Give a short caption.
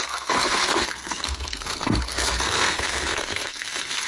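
Action-figure packaging wrap crinkling and rustling as it is pulled out and unwrapped by hand, with a few sharper crackles and rips.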